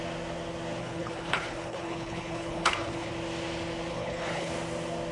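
Jones & Shipman 1307 universal cylindrical grinder running under hydraulic power, with a steady hum as the table traverses. Two sharp clicks come just over a second apart.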